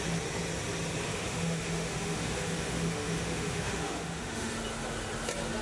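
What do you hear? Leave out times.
Workshop machinery running steadily: a low hum over a constant hiss.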